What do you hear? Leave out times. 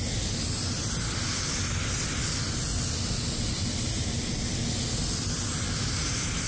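Compressed-air paint spray gun spraying clear coat.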